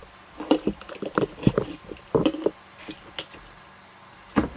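Handling noise as an amplifier circuit board and speaker wires are picked up, moved and set down on a cutting mat. A cluster of clicks, clinks and knocks fills the first three seconds, with a louder knock near the end.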